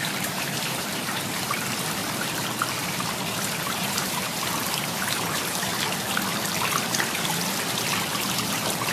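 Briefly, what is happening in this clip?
Water trickling steadily in a small rock-edged garden pond, an even splashing hiss with fine drips.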